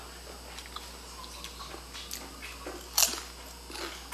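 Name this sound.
chewing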